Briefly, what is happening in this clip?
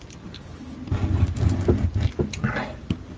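Scissors cutting into a thick cardboard trading card: faint scattered snips and rustling of card stock.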